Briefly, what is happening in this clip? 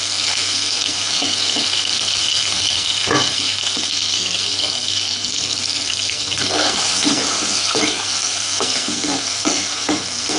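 Prawns frying in hot oil in a pan, a steady sizzle throughout.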